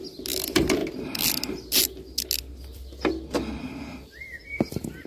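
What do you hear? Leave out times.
Ratchet wrench clicking in short quick runs, with metal knocks, as bolts on a drum mower are worked.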